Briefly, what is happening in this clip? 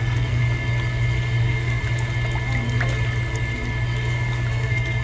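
Small electric motor driving the rollers of a miniature sugarcane juicer, a steady whine.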